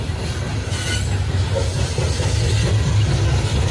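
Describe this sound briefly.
Freight cars of a Norfolk Southern train rolling past close by: a steady low rumble of wheels on rail, with brief high-pitched wheel squeals now and then.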